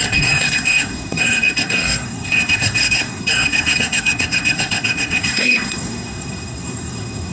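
Handheld metal-detecting pinpointer beeping in a rapid, high-pitched pulsing tone as it is probed through loosened soil, homing in on a buried metal target. The beeping comes in several runs with short breaks and stops about five and a half seconds in.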